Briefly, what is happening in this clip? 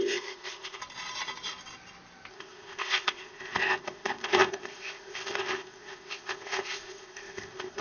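Scattered knocks, taps and short scrapes of hand tools on ceramic tiles and mortar during tile laying.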